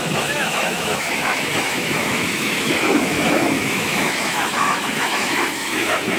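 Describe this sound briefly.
High-pressure washer jet hissing steadily as it sprays water onto a car's side panels, wheel arch and rear window, the tone of the hiss shifting abruptly a few times.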